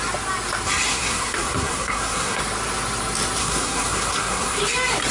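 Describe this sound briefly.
Scattered light metal clicks and knocks as a steel axle rod is worked through a steel tricycle frame by hand, over a steady low hum.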